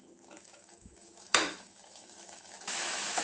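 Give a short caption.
A steel spoon stirring and scraping carrot halwa in a metal pot, with a few sharp clicks of the spoon against the pot.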